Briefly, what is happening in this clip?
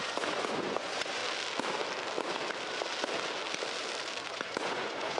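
Fireworks display: a continuous, dense crackling of many rapid sharp pops from bursting shells, recorded through a poor microphone.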